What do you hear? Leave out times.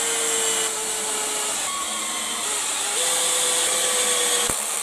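Power drill driving screws through a metal lathe faceplate into a log.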